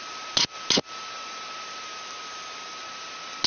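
Steady hiss of an aircraft headset intercom with a faint thin whine, broken by two short, sharp bursts of noise about half a second and a second in, and by a cluster of hissy bursts near the end.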